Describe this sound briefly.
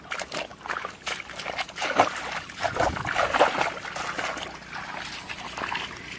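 Hands sloshing and splashing in a shallow muddy puddle.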